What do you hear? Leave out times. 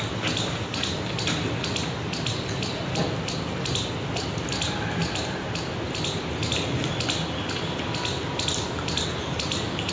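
Crisp fried chips being chewed close to the microphone.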